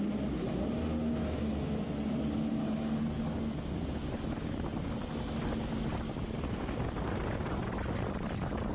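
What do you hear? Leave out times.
Jet ski (personal watercraft) engine running steadily at speed, its pitch wavering a little, with wind buffeting the microphone and water spray hissing.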